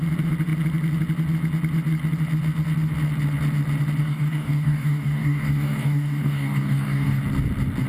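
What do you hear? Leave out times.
Multirotor tricopter's three electric motors and propellers buzzing, heard from a camera mounted on the craft.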